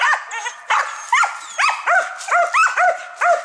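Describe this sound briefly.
Hunting dogs barking treed at the foot of a tree, a steady run of quick repeated barks with short pauses.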